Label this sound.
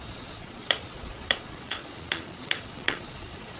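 hammer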